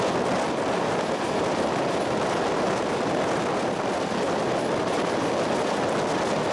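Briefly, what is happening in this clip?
A train running along the track: a steady rumble of wheels on rails.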